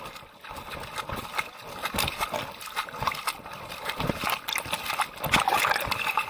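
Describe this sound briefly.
Water gurgling and sloshing around a camera submerged in a shallow rocky stream, with many small knocks and clicks.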